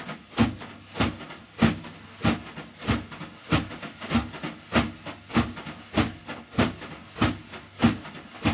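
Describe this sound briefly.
Snare drum played with wire brushes.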